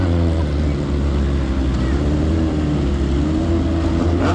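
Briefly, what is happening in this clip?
Sport motorcycle engine revved hard.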